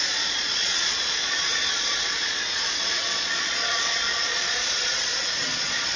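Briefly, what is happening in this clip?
Steady factory machinery noise from a steel-grating workshop.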